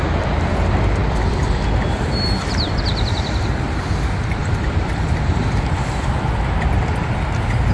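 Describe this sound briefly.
Steady low outdoor rumble of background noise.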